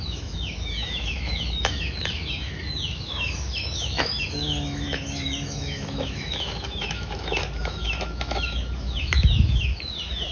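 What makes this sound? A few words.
bird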